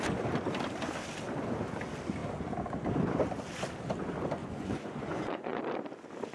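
Wind buffeting the microphone over the wash of water along a sailboat's hull, with scattered short knocks and clicks. The low wind rumble drops away about five seconds in.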